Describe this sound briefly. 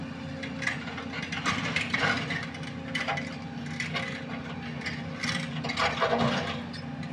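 Volvo EC210B crawler excavator working rock and soil: its diesel engine runs throughout while the bucket scrapes and knocks against stone and rocks clatter.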